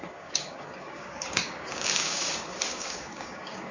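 A person eating bakmi egg noodles close to the microphone: a few sharp mouth clicks and smacks, and a short slurp about two seconds in as the noodles go into the mouth.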